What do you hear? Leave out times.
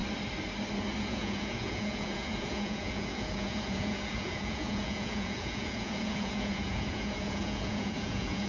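Freight train of tank-container wagons running past at speed: wheels rolling on the rails in a dense, steady rumble with a continuous low hum.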